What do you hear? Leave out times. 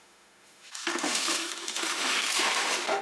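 Miras MS100-OAF air fryer running with a steady motor and fan hum that switches on and cuts off abruptly.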